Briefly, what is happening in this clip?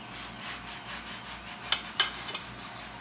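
A kitchen knife sawing through bagels on a ceramic plate.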